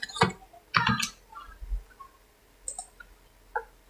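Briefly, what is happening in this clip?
Computer keyboard keys clicking as a password is typed.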